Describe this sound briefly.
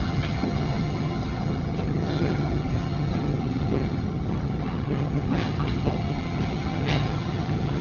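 Steady low rumble of background noise, with faint crackles of clear plastic transfer film being peeled slowly off a wetted vinyl floor stencil.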